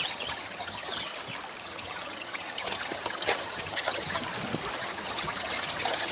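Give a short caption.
Trout stream water running and trickling.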